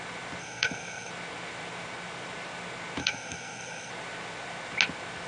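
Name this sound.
computer mouse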